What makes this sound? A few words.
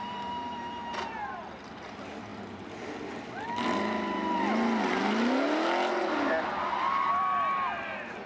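race car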